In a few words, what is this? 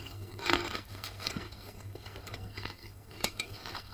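cracker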